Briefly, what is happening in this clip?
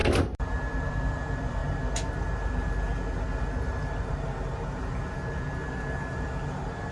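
Running noise of an ÖBB Railjet with Siemens Viaggio Comfort coaches, heard from inside the coach while the train is moving: a steady low rumble.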